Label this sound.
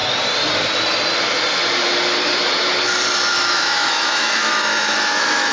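chop saw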